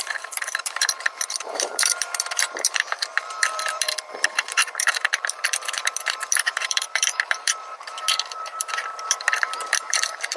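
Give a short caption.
Steel tire spoons and locking pliers clinking, tapping and scraping against a steel mower wheel rim as a tyre bead is pried onto it, making many irregular metallic clicks with short rings.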